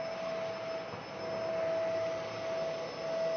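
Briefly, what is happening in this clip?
Bissell MultiClean Allergen Lift-Off Pet upright vacuum running on a hard floor with its brush roller switched off: steady rushing suction with a constant motor whine. The loudness swells and dips a little as it is pushed back and forth.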